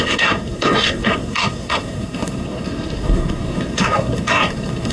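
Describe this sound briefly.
Diced peppers sizzling in a cast iron skillet on a wood stove while a metal spoon stirs them, knocking and scraping against the pan in many sharp clicks.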